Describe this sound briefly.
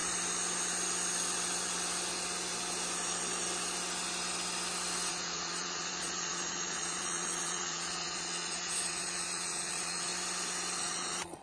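Pressure washer running steadily, its high-pressure jet hissing against a canoe hull over a constant motor hum.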